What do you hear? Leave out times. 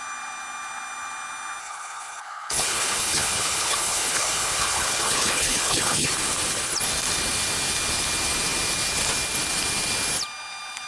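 Vacmaster 3-in-1 wet/dry shampoo vacuum running as its extraction wand is drawn over a shag rug: a steady motor whine over rushing suction noise.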